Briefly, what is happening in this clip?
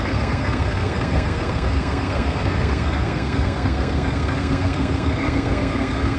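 Heavy diesel truck engines idling, a steady low rumble.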